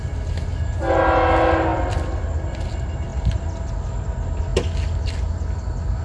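Distant freight locomotive horn sounding one blast of about a second, a chord of several tones, over a steady low rumble.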